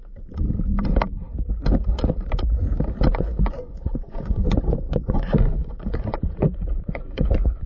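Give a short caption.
Water noise picked up through a speargun-mounted camera's waterproof housing: a low rumble and sloshing with many sharp clicks and knocks.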